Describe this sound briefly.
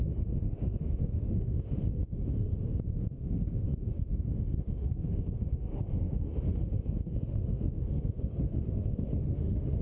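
Steady wind and road rumble on a roof-mounted action camera riding on a Mini at highway speed, with no clear engine note standing out.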